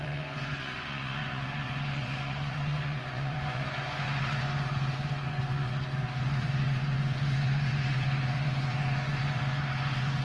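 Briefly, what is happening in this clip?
Self-propelled forage harvester chopping rye, with a John Deere tractor pulling trailers alongside it. Their diesel engines drone steadily under load and grow louder as the machines come closer.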